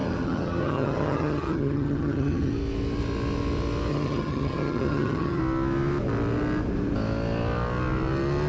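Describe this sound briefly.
KTM Super Duke 1290 R's V-twin engine pulling hard on a mountain pass.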